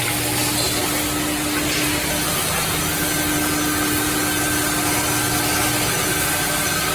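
Multi-spindle CNC drilling and mortising machine running, its spindle motors giving a steady hum with a held tone, which shifts about halfway through as the bits lower toward the wooden rails.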